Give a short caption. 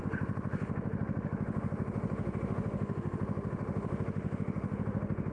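Motorcycle engine idling with a steady, even beat.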